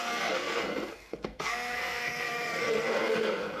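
Small electric jug blender running, puréeing ripe banana with the liquid ingredients of a brownie batter. It runs in two bursts, stopping briefly about one and a half seconds in before starting again.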